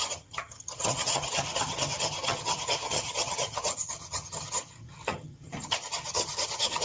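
Green bell pepper being grated by hand on a handheld plastic grater with metal blades: quick repeated rasping strokes, with short breaks about half a second in and about five seconds in.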